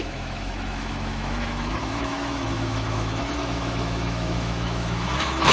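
Moffett truck-mounted forklift's engine running under load, rising in pitch about one and a half seconds in and then holding steady while the tipped-forward machine is worked back onto its wheels. Near the end comes a loud, short clatter.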